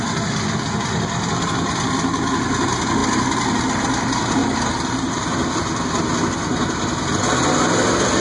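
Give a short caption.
Twin-turbocharged hot rod engine idling steadily.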